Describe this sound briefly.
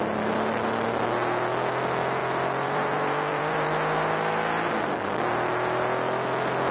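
Porsche 964 Turbo's air-cooled turbocharged flat-six heard from inside the cabin at racing speed. It climbs in pitch through the gears.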